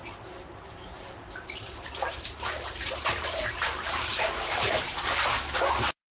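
Bathwater sloshing and splashing irregularly as a Shiba Inu shifts and settles down in a filled bathtub, getting louder from about one and a half seconds in. The sound cuts off abruptly near the end.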